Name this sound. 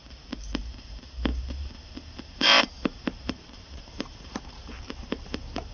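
spirit box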